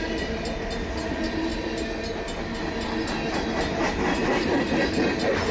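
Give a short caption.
Freight cars of a Union Pacific manifest train rolling through a grade crossing, wheels rumbling and clattering on the rail. The crossing signals' bells, including a Safetran mechanical bell, ring steadily throughout.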